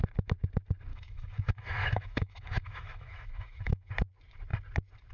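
Irregular knocks and bumps on a pole-mounted GoPro's housing, several a second, over a low handling rumble, as the camera is jostled and a boxer dog jumps at it. A short burst of rustling comes about one and a half seconds in.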